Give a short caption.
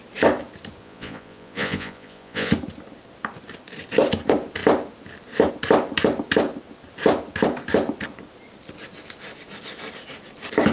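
Chef's knife chopping mushroom and bell pepper on a wooden cutting board: runs of quick, sharp knocks as the blade strikes the board, with brief pauses between runs.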